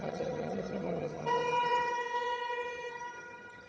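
Basketball arena horn sounding once: a single loud, steady blast about a second and a half long, starting about one and a half seconds in, over crowd chatter.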